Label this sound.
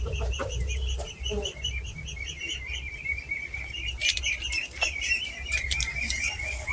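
chicken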